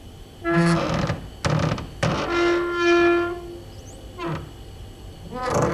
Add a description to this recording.
no cricket ... just fridge inside and distant human voices outside ... exercising creaking with already tired wooden doors inside